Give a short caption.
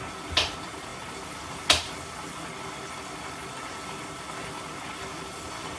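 Food deep-frying in hot oil.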